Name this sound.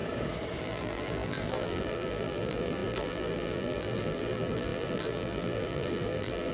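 stir-frying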